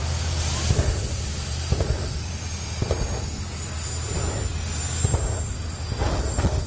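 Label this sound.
jet engine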